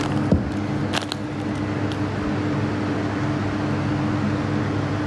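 A steady low machine hum with several even tones. About half a second in there is a soft knock, and a few brief clicks follow shortly after.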